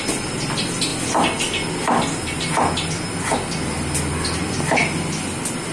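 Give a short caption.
Kitchen knife cutting raw potato into chips on a wooden cutting board, the blade knocking sharply on the board a handful of times at irregular intervals.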